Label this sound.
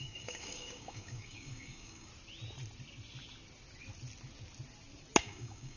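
knock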